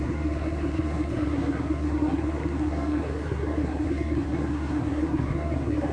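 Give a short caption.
Inboard engine of a wooden river boat running steadily under way, a constant drone with a steady hum.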